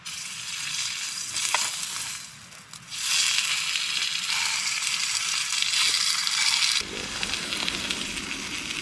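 Sirloin steak sizzling as it fries over a small camping burner, a steady hiss that grows louder about three seconds in.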